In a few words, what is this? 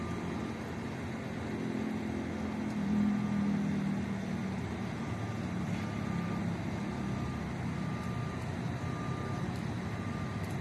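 reversing vehicle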